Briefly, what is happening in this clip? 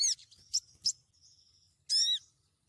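Female olive-backed sunbird calling to attract males.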